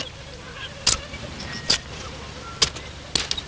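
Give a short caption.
Digging in hard, dry earth: about ten irregular sharp knocks and scrapes as the ground is struck and loosened.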